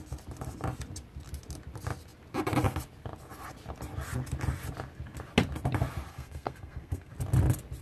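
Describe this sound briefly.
A square of origami colour paper being folded and creased by hand on a tabletop: irregular soft rustles and scrapes of fingers pressing and smoothing the folds.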